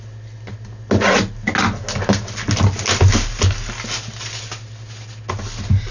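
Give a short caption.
A cardboard trading-card box being handled.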